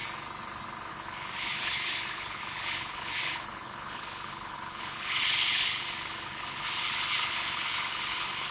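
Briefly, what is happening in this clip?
Airbrush spraying thinned acrylic paint: a steady hiss of air and paint. The spray swells and drops as the trigger is worked.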